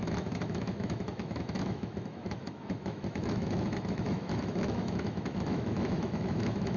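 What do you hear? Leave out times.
Temple festival fireworks display: a dense, unbroken barrage of firework explosions merging into a loud, continuous rumble.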